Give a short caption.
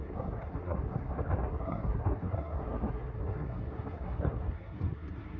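Wind buffeting the microphone over the low, steady rumble of an Airbus A321neo's CFM LEAP-1A jet engines on final approach.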